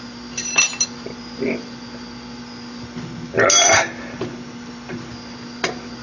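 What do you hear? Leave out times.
Steel hex keys clinking and scraping against a lathe chuck and a metal cap as the cap, stuck tight on its mandrel, is pried at. The clinks come in a few scattered bursts with a ringing metallic tone.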